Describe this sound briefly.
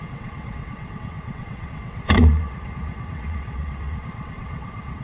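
Motorcycle engine running at low speed with an even low throb.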